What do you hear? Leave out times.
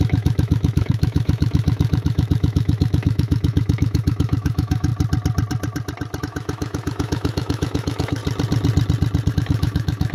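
H V McKay Sunshine 7 hp type E two-stroke stationary engine running steadily, its firing beats coming in a rapid, even rhythm.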